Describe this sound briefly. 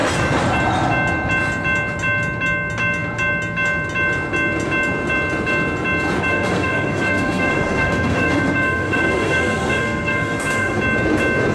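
Freight train cars rolling past, wheels clacking over rail joints with an even rhythm, and several steady high ringing tones over the rumble.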